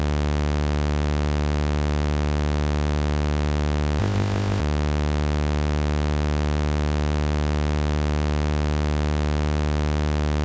I made this in Audacity! 0.1 Hz increments every second!
Sound ID is: 593661